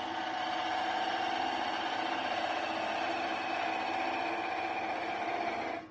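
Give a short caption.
Wood lathe running with a steady hum while a gouge cuts a spinning stone pine spindle, a hissing shaving noise that builds up over two long passes. Each pass breaks off abruptly.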